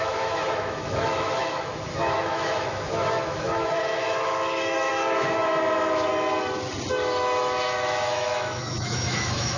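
Train air horn sounding a chord of several tones in a series of long warning blasts, each broken off briefly before the next, over the rumble of the approaching train.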